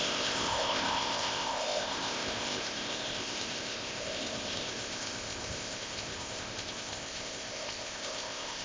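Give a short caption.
Sundarban Express passenger coaches rolling past on the track in heavy rain.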